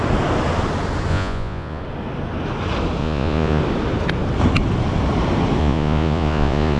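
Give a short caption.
Ocean surf breaking and washing up the beach, with wind buffeting the microphone.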